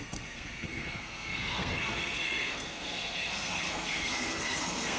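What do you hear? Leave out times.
Avro Vulcan bomber's four Olympus turbojets in a low flypast.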